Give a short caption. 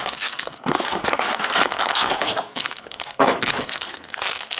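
Foil baseball card pack wrappers crinkling and tearing as packs are ripped open by hand.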